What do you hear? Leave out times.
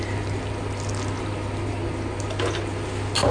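Milk poured from a carton onto mashed potato in a saucepan: a soft, faint pouring.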